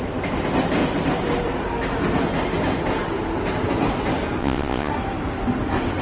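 Twin WDM-3A ALCO diesel-electric locomotives, with 16-cylinder ALCO 251 engines, chugging steadily as they haul a passenger train in at walking pace. Their wheels click over the rail joints.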